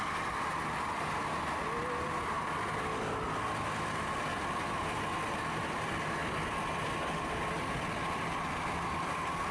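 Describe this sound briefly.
Steady vehicle engine and road noise from moving in traffic close beside a coach bus.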